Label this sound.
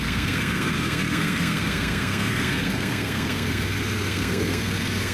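car engine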